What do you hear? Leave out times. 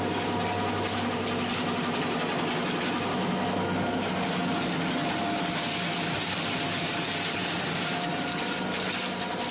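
22 kW animal-feed pellet mill running steadily under load.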